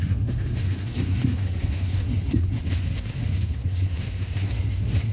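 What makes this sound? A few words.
rustling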